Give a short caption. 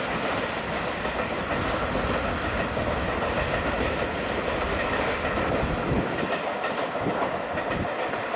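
Steam-hauled passenger train with a DD51 diesel locomotive banking at the rear, running away on the track: a steady rumble of engine and wheels with occasional sharp clicks from the rails, slowly fading.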